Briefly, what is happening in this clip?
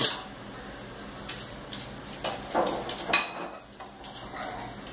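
Kitchenware handled on a countertop while a peanut butter and jelly sandwich is made: scattered clinks and knocks of jars, a plate and utensils, with about six sharp knocks spread through and quieter clatter between them.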